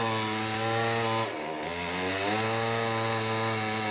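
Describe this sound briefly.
Two-stroke gasoline chainsaw cutting through a large log, its engine pitch wavering up and down as the chain bites into the wood.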